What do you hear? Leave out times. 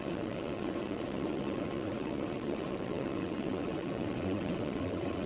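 Steady engine and drive noise of a Votran city transit bus heard inside its passenger cabin, an even drone with a faint steady whine on top.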